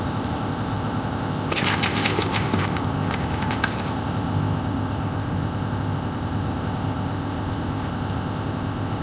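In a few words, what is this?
plastic bag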